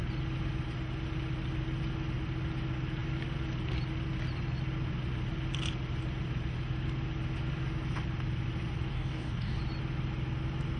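A vehicle engine idling steadily, an even low hum, with one faint click about five and a half seconds in.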